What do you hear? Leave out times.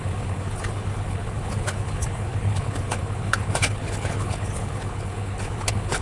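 Light, scattered clicks and scrapes of a pencil and a clear plastic ruler being handled on drawing paper, over a steady low hum.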